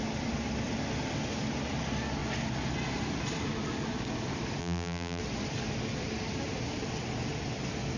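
Coach bus diesel engine running with a steady low rumble as the bus creeps forward at walking pace.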